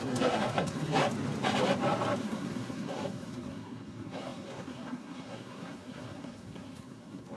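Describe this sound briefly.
Mazda Miata's four-cylinder engine running, heard from inside the cabin, with windscreen wipers swishing over a rain-soaked windscreen and rain and spray on the car.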